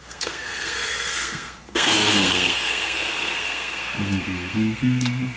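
A person breathing in and then letting out a long breathy sigh, which starts suddenly about one and a half seconds in and slowly fades, followed near the end by a couple of short low hums or murmurs.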